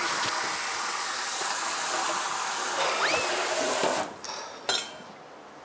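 Kitchen tap water running into a steel sink while dishes are rinsed, with dishes clinking; the water is shut off about four seconds in, followed by a single sharp knock.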